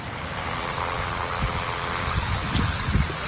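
Radio-controlled float plane's motor and propeller buzzing faintly and steadily as it taxis on the lake, under gusty wind rumbling on the microphone.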